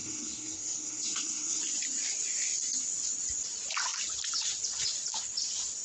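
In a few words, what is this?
animal calls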